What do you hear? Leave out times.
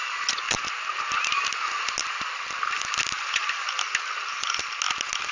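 Irregular sharp clicks and snaps of a spring-loaded solder sucker firing and metal tools tapping on a battery circuit board while the solder is removed, over a steady high hiss.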